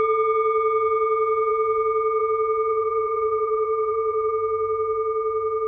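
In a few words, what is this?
singing bowl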